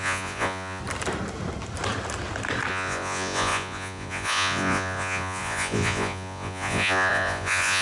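Clear cellophane shrink-wrap on a deck of playing cards being picked at and peeled by fingers: faint scattered crinkles and small clicks, one sharper click about halfway through, and denser crinkling near the end as a strip of the wrap comes away.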